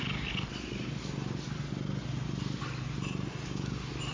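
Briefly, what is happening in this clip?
Domestic tabby-and-white cat purring close up while being petted.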